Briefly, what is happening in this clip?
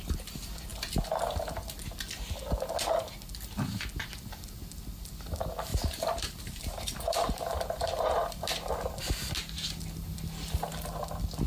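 A hard pink dog toy being nosed and pushed around on a tile floor, giving irregular clacks and knocks, with dogs' paws tapping on the tiles.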